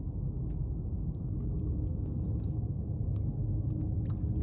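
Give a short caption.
Steady low rumble of wind buffeting the microphone and water slapping around a kayak, with a faint steady hum and a few light clicks.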